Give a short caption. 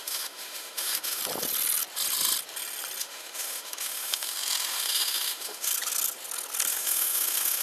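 Wet waterproof sandpaper scrubbed back and forth by hand over a rusty chrome-plated steel motorcycle carrier, a rasping rub that rises and falls with each stroke as it slowly works the rust off.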